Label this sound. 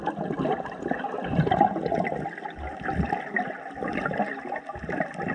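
scuba bubbles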